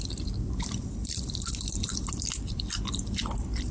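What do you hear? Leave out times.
Close-miked chewing of spaghetti carbonara: wet, sticky mouth clicks and smacks come in irregular clusters.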